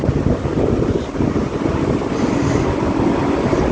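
Wind rumbling on a phone's microphone outdoors, with city street traffic underneath and a faint steady hum in the second half.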